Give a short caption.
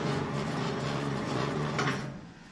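A three-roll section bending machine running under power as it rolls a steel flat bar into a ring.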